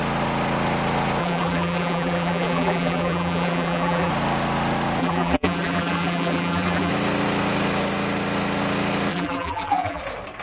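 Predator 8750 portable gas generator running steadily under load, with a momentary cut-out near the middle. Near the end it winds down, its pitch falling as the engine stops.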